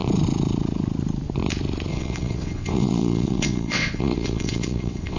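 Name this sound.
rumble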